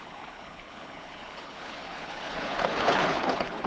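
A car driving in on a dirt road, its tyres crunching over gravel, growing louder to a peak as it passes close about three seconds in, then fading.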